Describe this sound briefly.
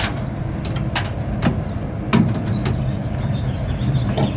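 Knocks, clicks and scrapes of door glass and its window regulator being worked inside a Squarebody C10 door, the regulator turned with locking pliers clamped on its shaft.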